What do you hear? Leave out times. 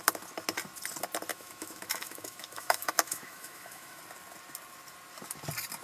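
A rubber grout float working grout into the joints of glass subway tiles.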